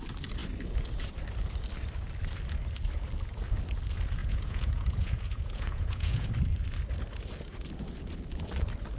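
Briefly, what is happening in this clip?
Wind buffeting the microphone as a low rumble.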